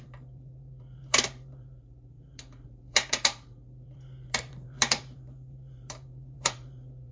Sound effects > Objects / House appliances
MECHRtch-Samsung Galaxy Smartphone, CU Crockpot, Ratchet Dial, Turning Nicholas Judy TDC
A crockpot ratchet dial turning.
crockpot, dial, foley, Phone-recording, ratchet, turn